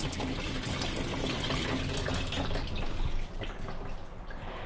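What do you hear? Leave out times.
A thin stream of water from a single-lever mixer tap running into a stainless steel sink, at the low pressure of a gravity-fed tank.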